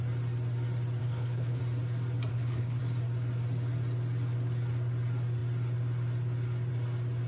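Logan 6560 metal lathe running with a strong steady hum while a half-inch twist drill in the tailstock bores into a spinning nylon bar. A faint squeal and hiss from the drill cutting die away about five seconds in, as the drill is backed out of the hole.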